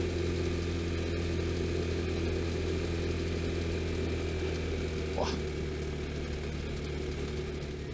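Vespa GTS scooter's single-cylinder four-stroke engine running at a steady, even speed.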